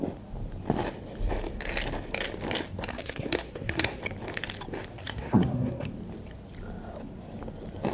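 Crunching and chewing of a mouthful of chocolate cereal balls in milk: crisp crackling bites, densest in the first half, then a new spoonful crunched near the end.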